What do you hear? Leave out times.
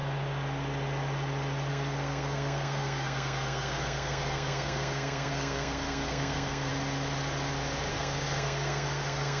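Toro Z-Master 4000 zero-turn mower running loud and steady while cutting grass, its engine holding a constant drone with small dips in pitch now and then.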